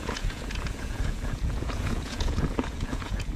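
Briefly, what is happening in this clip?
Mountain bike rolling fast over a rough, rocky trail.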